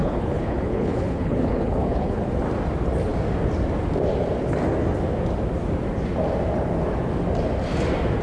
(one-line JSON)
{"title": "Ceska sporitelna bank, interior", "date": "2011-04-03 10:26:00", "description": "inside of the neorenessance building of the Bank, former museum of Klement Gottwald.", "latitude": "50.09", "longitude": "14.42", "altitude": "204", "timezone": "Europe/Prague"}